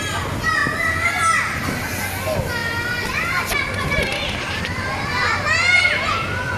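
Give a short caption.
Many children shouting, squealing and chattering as they play on an inflatable bouncy castle, their high voices overlapping throughout, with a steady low hum underneath.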